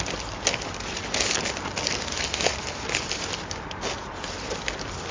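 A shower curtain being handled and shifted, rustling and crinkling, with scattered light clicks and taps as it is hung on a bungee cord between grab bars.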